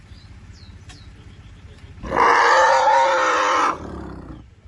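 Young African elephant calf giving one loud, steady-pitched call lasting about a second and a half, then trailing off more quietly before it stops.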